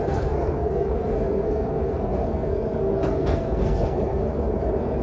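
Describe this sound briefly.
Inside the lower deck of a Scania K280UD double-decker bus at highway speed: its nine-litre five-cylinder diesel engine running steadily under a constant low droning hum, mixed with road and tyre rumble and a few light clicks.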